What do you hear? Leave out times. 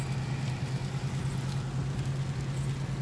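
Car driving on a wet road, heard from inside the cabin: a steady low drone of engine and tyre noise.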